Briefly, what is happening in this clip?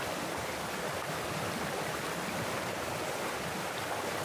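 Mountain stream rushing steadily over granite boulders, spilling through a small cascade.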